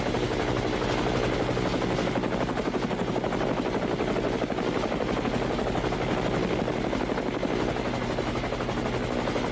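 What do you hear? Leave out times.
Helicopter running steadily, its rotor blades chopping fast and evenly over a thin, steady high whine.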